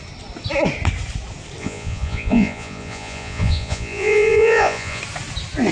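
A goat bleats once, about four seconds in, for about a second, with a steady wavering pitch. Around it are quieter rustles and knocks of a dry straw bundle being lifted and handled.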